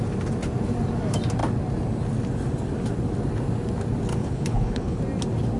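Steady low rumble of cabin noise inside a jet airliner taxiing on the ground, with scattered light clicks.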